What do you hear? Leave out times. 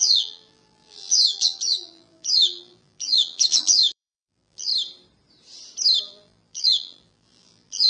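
Young yellow white-eyes (kecial kuning) calling for their parents.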